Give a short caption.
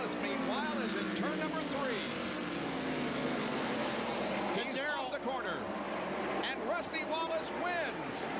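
Engines of a field of NASCAR Cup stock cars (pushrod V8s) racing, many engine notes overlapping, their pitch repeatedly rising and falling as the cars lift off and accelerate through the corners and pass by.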